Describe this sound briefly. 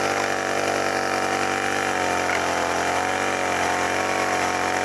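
Stihl chainsaw cutting through a reclaimed barn-wood beam at steady throttle, the chain eased through without forcing.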